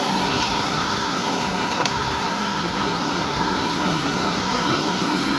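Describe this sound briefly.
Vertical turning lathe running steadily while its tool cuts a groove into a large metal ring: a constant mechanical drone with several held tones.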